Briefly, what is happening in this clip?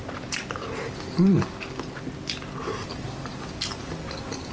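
Close-miked chewing and biting of a mouthful of food.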